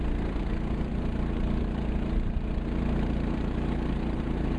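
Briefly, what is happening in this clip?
Portable band sawmill's gas engine running steadily.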